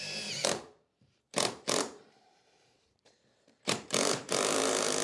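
Cordless driver sinking a 4-inch screw through the thermal break of an aluminium door sill: a few short bursts of the motor, then a longer steady run from about four and a half seconds in.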